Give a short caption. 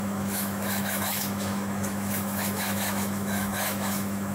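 Kitchen knife slicing a sausage lengthwise on a wooden cutting board: a string of irregular soft cuts and light taps of the blade on the board. A steady low hum runs underneath.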